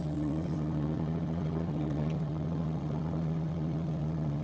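UHI UME12 mini excavator's three-cylinder Yanmar diesel running steadily while the machine moves around.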